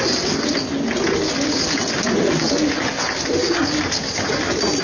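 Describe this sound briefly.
Domestic pigeons of local baladi stock cooing, several birds overlapping throughout, with scattered short clicks among them.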